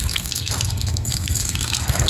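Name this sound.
pouring water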